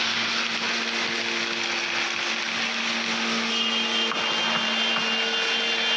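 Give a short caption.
A workshop machine's electric motor running steadily: a constant hum under an even whirring noise, with no change in speed.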